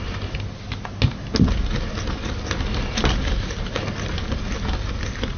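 A clay-covered ball being rolled under a palm on a wooden board: faint rubbing with scattered light taps, and two louder knocks about a second in.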